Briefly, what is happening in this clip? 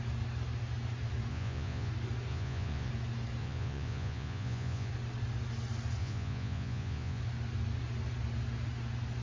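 Steady low mechanical hum with an even, unchanging pitch.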